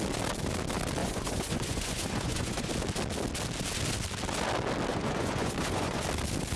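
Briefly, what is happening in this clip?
Loud wind rush on a helmet-mounted microphone while riding a motorcycle at road speed.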